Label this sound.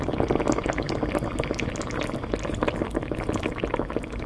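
boiling stew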